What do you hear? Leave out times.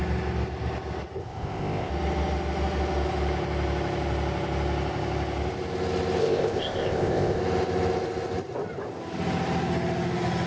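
The diesel engine of a JSW Nikko BH45 excavator running after standing idle for two years, its pitch shifting several times.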